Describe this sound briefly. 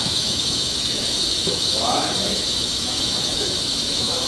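Steady high hiss with faint, scattered voices murmuring in a theatre audience.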